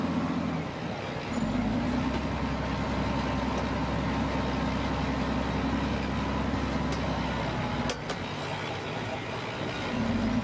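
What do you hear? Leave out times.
Brick-plant clay-handling machinery running steadily: a feeder and belt conveyor carrying crushed clay.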